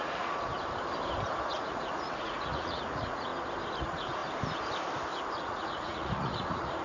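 Small birds chirping in quick repeated calls, over a low, uneven rumble of wind.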